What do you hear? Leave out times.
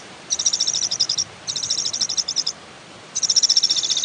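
Parakeet chicks begging at the nest.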